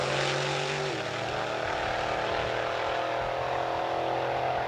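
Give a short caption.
Drag-racing doorslammer cars' engines revving hard, their pitch rising and falling.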